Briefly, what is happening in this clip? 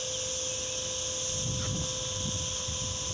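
Steady high-pitched buzzing of insects, with a faint constant hum underneath.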